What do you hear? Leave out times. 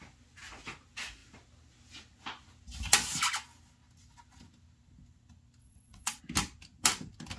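Scattered clicks and plastic handling noises as a mains power plug is handled and pushed into an outlet to power up a DC power supply.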